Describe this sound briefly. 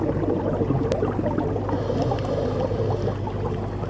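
Underwater reef ambience: dense crackling and bubbling water over a steady low hum.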